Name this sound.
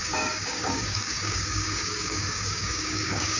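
frying food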